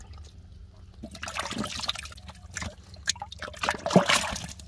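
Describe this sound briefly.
Water sloshing, splashing and dripping as hands grope for catfish in a flooded mud pit, with several louder splashes spread through and small trickles in between.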